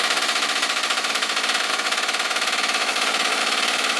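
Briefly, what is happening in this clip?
Small two-stroke pocket-bike engine on a cold start with the choke on.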